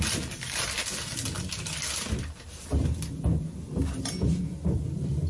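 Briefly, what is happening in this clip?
Clear plastic bag crinkling and rustling as it is opened and handled.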